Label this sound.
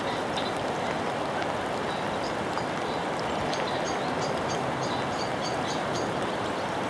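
outdoor ambience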